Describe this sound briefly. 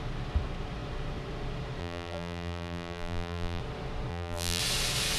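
Diced char siu pork hitting hot oil in a steel wok.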